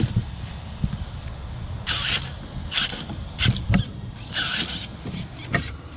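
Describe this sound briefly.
Castle 3850kv brushless motor of an RC rock racer whining in short bursts of throttle, rising in pitch a few times, with scattered knocks and clatter as the truck's tyres and chassis bump over wooden slats.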